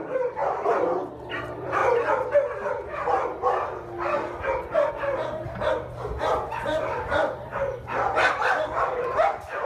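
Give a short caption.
Many kennelled shelter dogs barking and yipping over one another in a continuous, dense chorus.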